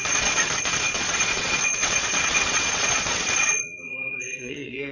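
Puja hand bell (ghanta) rung rapidly and continuously, its steady ringing tones over the clatter of the clapper. It stops about four seconds in, and one tone rings on for a moment.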